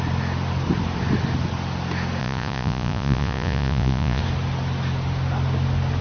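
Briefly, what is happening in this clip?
A steady low engine drone.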